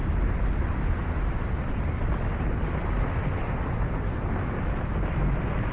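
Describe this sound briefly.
Strong storm wind rushing and buffeting hard against the microphone in a blizzard, loud and continuous.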